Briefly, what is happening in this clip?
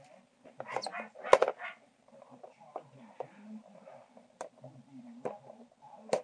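Hands handling and unwrapping a plastic DVD box set.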